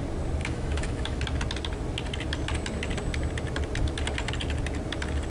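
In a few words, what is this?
keyboard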